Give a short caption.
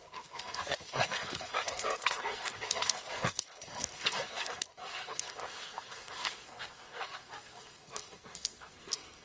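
A Welsh Springer Spaniel and a larger yellow dog play-wrestling on grass, with quick scuffles and dog breathing and mouthing noises.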